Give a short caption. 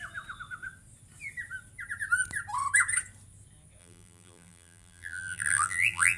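White-rumped shama singing.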